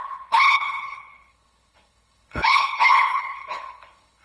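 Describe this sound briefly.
A small dog barking in short, high-pitched yaps.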